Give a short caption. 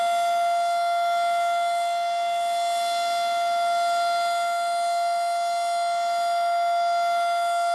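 Federal Signal Model 7 outdoor warning siren sounding its steady alert signal during a test: one continuous tone held at an unchanging pitch.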